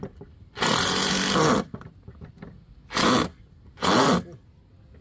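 Power drill driving screws into wood in bursts: one run about a second long, then two short pulses near the end as the screw is snugged down.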